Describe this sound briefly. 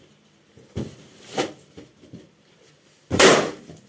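Latex balloons being stomped underfoot: rubbing and squeezing of a balloon pressed under a stockinged foot, a couple of small knocks.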